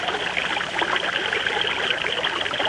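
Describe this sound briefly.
Shallow river water flowing and trickling over stones, a steady rushing hiss.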